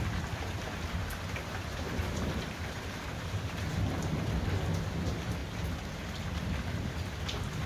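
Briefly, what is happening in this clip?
Thunderstorm: steady heavy rain with low, rolling thunder rumbling throughout.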